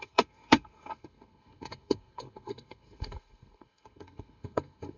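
Small plastic clicks and knocks of a USB star-light projector being plugged into a car's USB Type-A port and handled in the centre console: irregular taps, with two sharper clicks within the first second.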